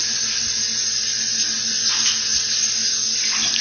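A steady, even hiss with a faint low hum underneath, unchanging throughout, with no sudden events.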